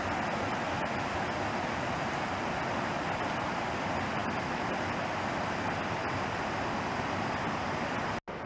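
A creek running over rocks: a steady rush of water. It breaks off for an instant near the end, then carries on a little quieter.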